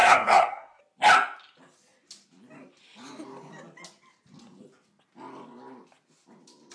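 Puppy barking at her own reflection in a mirror: a quick run of loud, sharp barks, another bark about a second later, then quieter low growls.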